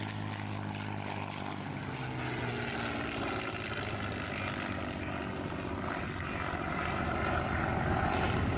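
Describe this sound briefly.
Supermarine Spitfire's V12 piston engine droning in flight.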